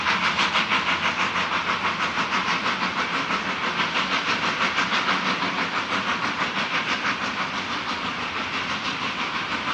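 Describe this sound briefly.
Three-foot-gauge steam locomotive working a train, its exhaust beating in a rapid, steady rhythm with hiss.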